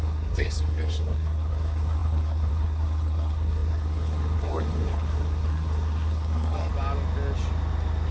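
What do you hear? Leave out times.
Steady low drone of the boat's engines running, with faint voices in the background and a few short clicks and knocks.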